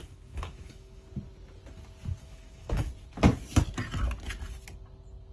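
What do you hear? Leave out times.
Irregular knocks, clicks and thuds from someone moving about a travel trailer's interior and handling its fittings.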